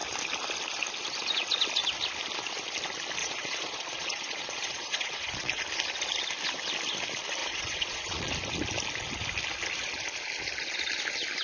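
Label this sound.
stream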